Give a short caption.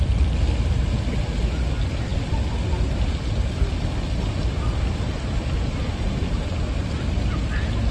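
Steady outdoor ambience by a pond, a hiss with a low rumble, with a few short, faint calls scattered through it.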